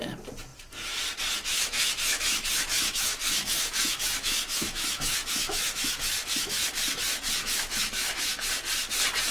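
Sandpaper on a hand-held block rubbed rapidly back and forth along a thin wooden strip, with a steady rhythm of about five strokes a second that starts about half a second in.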